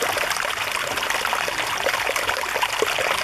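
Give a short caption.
Mountain valley stream flowing: a steady rush of water with fine trickling and splashing, unchanging throughout.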